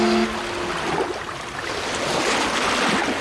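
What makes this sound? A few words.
seagull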